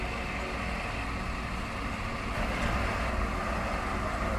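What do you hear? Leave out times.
Crane lorry's diesel engine running steadily to power its loader crane while the crane lowers a heavy standing stone.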